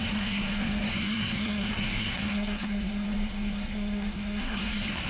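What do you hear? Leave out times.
Ambient, lowercase musique concrète.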